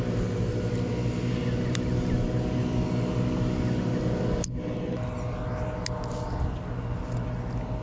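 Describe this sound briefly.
A motor running steadily nearby: a constant, even hum, broken by a few sharp clicks.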